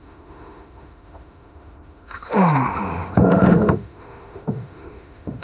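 A hooked snook splashing and thrashing at the surface beside a small skiff as it is brought in and landed, with a sharp, loud splash about three seconds in. Just before that comes a short wordless sound from a man's voice, falling in pitch, and a few light clicks follow.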